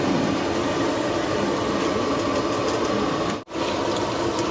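Steady roar of the gas burner under a big pot of mutton curry, cutting out for a split second about three and a half seconds in. Water is then poured from a jug into the simmering curry.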